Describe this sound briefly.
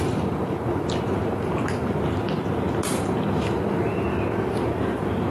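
Close-up eating sounds of a person chewing steamed grouper, with a few sharp clicks and knocks.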